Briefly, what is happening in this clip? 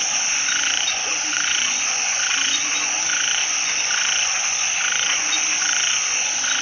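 Chorus of calling narrow-mouthed frogs (อึ่ง) at night.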